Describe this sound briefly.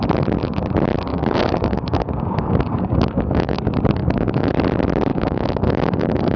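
Wind rushing over an action camera's microphone, with bicycle tyres rattling over gravel, on a fast coasting descent down a dirt track.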